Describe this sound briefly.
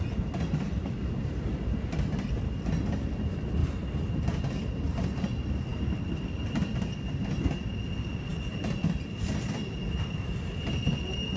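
Freight train's boxcars rolling past: a steady rumble with wheel clatter over the rail joints.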